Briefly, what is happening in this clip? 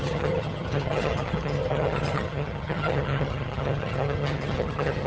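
Passenger coaches rolling past at low speed: a steady rumble of wheels on rail, with irregular clicks as the wheels pass over rail joints.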